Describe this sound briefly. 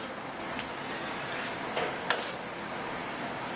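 Metal taping knife spreading joint compound over a drywall corner bead: a handful of irregular sharp clacks and scrapes of the knife, over a steady background hum.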